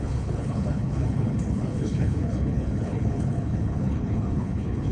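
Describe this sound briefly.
Indistinct voices of other passengers over a steady low rumble inside an enclosed glass observation-wheel capsule.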